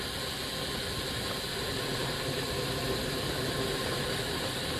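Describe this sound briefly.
Wind rushing over a bike-mounted camera's microphone.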